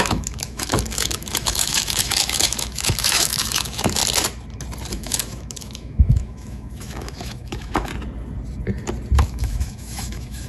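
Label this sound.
foil wrapper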